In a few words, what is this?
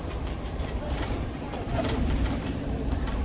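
bus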